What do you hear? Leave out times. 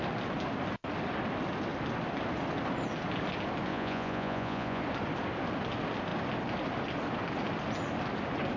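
Steady rain falling on the forest canopy: a dense, even hiss with scattered sharper drop ticks.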